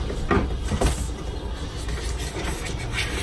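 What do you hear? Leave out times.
A few sharp knocks and clatters of notebooks and papers being picked up and set down on a desk.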